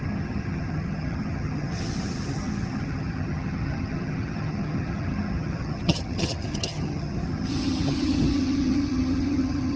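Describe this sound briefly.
Automatic car wash running, heard from inside a car: a steady rumble of spraying water and machinery.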